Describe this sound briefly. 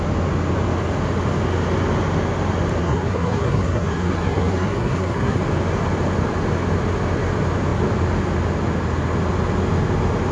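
Engine and road noise of a Toyota vehicle heard from inside the cabin as it drives a winding mountain highway: a steady low engine hum that steps in pitch now and then.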